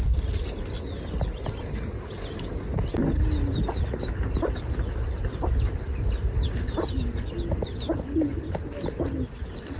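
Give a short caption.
Chickens clucking faintly, with high little chick peeps, over the soft splashing of water running from a hose onto someone washing.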